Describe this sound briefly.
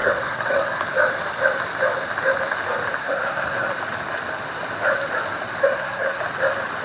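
Steady rain falling on pavement and roofs.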